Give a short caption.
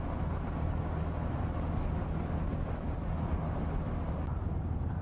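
Yamaha MT-03's 660 cc single-cylinder engine running steadily at cruising speed, with a constant rush of wind over the microphone.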